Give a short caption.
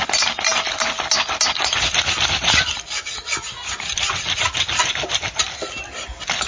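Fire-roasted tomato being grated on a plastic box grater standing in a steel bowl: rapid rasping strokes of the soft flesh over the grater teeth.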